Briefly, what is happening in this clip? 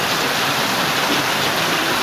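Torrential rain falling steadily: a dense, even rush of rain on the ground that doesn't let up.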